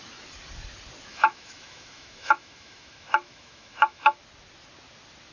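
Small knife cutting through a hard root held in the hand: five short, sharp snapping cuts about a second apart, the last two in quick succession.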